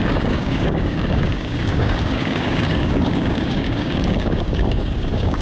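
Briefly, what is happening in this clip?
Strong, cold wind buffeting the camera microphone: a steady, loud rumble of wind noise.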